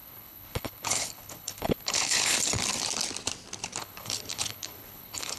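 Clear plastic packaging crinkling as it is handled. A short rustle comes about a second in, then a louder burst of crinkling from about two to three seconds, followed by scattered small crackles and clicks.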